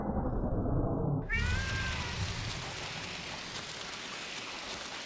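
Cat caterwauling. A low rumble gives way, about a second in, to a harsh hiss with a drawn-out cry falling in pitch, and the hiss runs on almost to the end.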